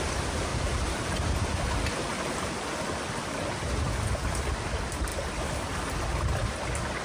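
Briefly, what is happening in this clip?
Water rushing steadily through an opening breached in a beaver dam and running down the channel.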